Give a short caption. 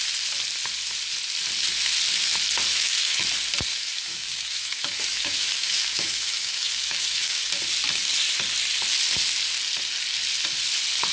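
Diced onion, tomato and green bell pepper sizzling as they sauté in a metal frying pan.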